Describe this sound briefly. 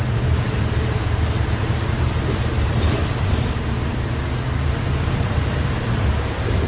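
City bus running at speed, heard from inside its cabin.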